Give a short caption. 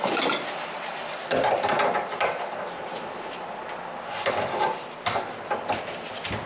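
Irregular clattering and knocking of tools and a plastic bucket being handled in a sink cabinet.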